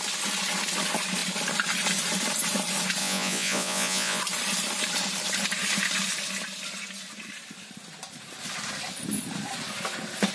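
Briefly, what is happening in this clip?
Dozens of live crabs scrabbling and clattering against the metal of a pot as they are tipped out of a wet sack: a dense, steady mass of tiny clicks and scrapes with water running off.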